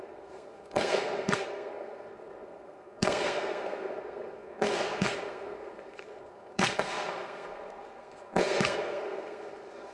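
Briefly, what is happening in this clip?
Seismic Blast firework cake firing shot after shot.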